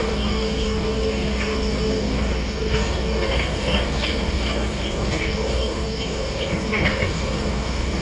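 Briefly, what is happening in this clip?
Excavators' diesel engines running with a steady low hum.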